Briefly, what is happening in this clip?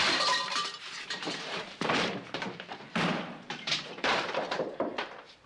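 Glass and crockery being smashed.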